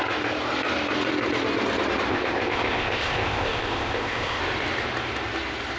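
Scissors snipping through the vinyl of a motorcycle seat cover, a run of quick cuts about four a second from about half a second in, over steady background noise with a low rumble.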